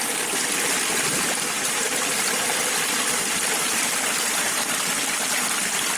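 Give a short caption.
Stream water rushing and splashing over a small drop, a steady loud rush.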